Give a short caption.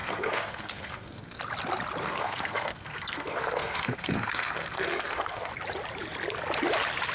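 Shallow swamp water sloshing and trickling in irregular surges, with splashy rustles coming and going.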